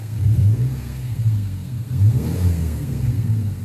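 Mazda MX-5 Miata's four-cylinder engine revved in several quick blips while parked, settling back toward idle at the end. The iForce throttle controller is not yet plugged in, so this is the stock throttle response.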